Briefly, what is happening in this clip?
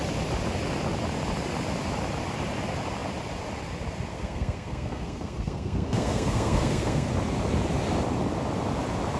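Ocean surf breaking and washing up a sandy beach, swelling and ebbing, with wind buffeting the microphone.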